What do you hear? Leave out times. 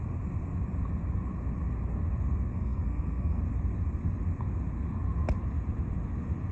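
Steady low rumble of outdoor background noise.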